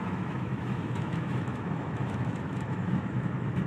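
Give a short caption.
A car driving, heard from inside.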